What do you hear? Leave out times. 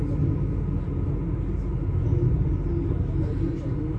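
Inside a moving regional passenger train: a steady rumble of wheels on the track with a constant drone from the train's drive.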